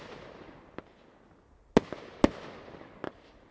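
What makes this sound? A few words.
fireworks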